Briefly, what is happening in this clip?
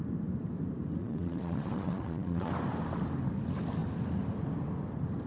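Ocean surf ambience.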